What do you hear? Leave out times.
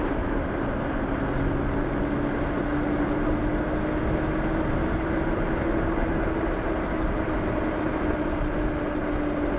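Lyric Graffiti e-bike riding along, with steady wind rush on the microphone and the electric motor's thin whine over it. The whine's pitch drifts slowly with road speed.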